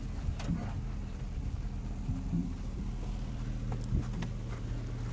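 An off-road vehicle's engine running steadily at low speed while crawling over a rocky trail, with a few sharp knocks and crunches from tyres on rock and gravel.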